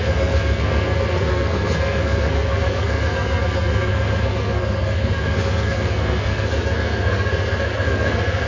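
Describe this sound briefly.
DoAll 2013-V 20-inch vertical band saw running with no cut, its drive and blade wheels giving a steady mechanical hum with a few held tones.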